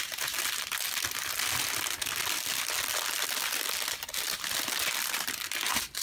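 Plastic packaging of a diamond painting kit being handled, crinkling and crackling without a break.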